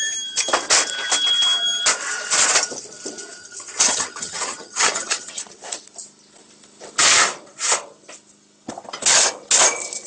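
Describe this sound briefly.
Gaifeng GF-3.5 paver laying machine creeping forward on its steel crawler tracks over sand, with irregular sharp metal clanks and knocks.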